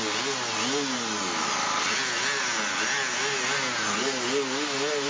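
Electric random orbital sander running on car paint. Its motor hum keeps rising and falling in pitch, over a steady scratchy hiss of abrasive on paint.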